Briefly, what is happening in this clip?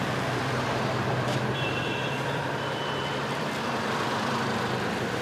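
Street traffic noise with a heavy vehicle's engine running low and steady, and a few short high beeps.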